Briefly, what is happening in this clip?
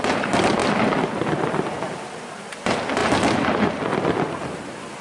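Aerial firework shells bursting.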